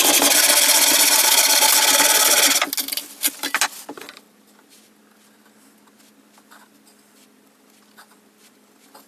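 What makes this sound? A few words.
handsaw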